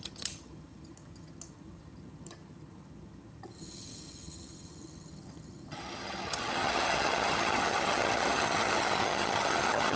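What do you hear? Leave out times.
A few sharp clicks.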